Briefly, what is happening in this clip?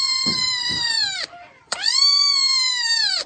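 Young kitten meowing loudly.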